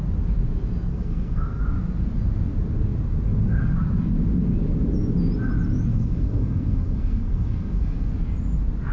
Watermael-Boitsfort - Cité-jardin Floréal Garden City